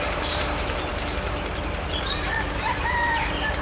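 Birds calling in the open: scattered short high chirps, with a couple of longer held calls in the second half, over a faint steady outdoor background.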